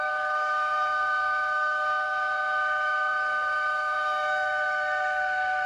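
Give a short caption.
220 V AC electric industrial motor siren, rated at 8000 RPM, wailing continuously and loudly with several tones sounding together.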